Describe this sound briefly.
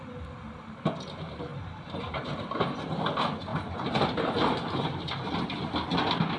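JCB 3DX backhoe loader's diesel engine running as it works the bucket over a loaded tipper truck.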